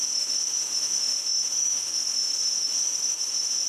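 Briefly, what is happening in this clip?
Loud, steady high-pitched whistle of tunnel air being forced into the underground station's waiting room, pushed ahead of an express train in the tunnel.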